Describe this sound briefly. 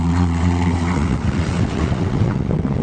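Cessna Caravan's PT6A turboprop at takeoff power, heard over heavy wind rumble on the microphone.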